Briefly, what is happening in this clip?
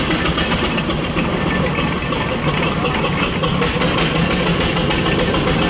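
Steam traction engine working past under load as it hauls a heavy timber wagon, its running a steady rhythmic noise.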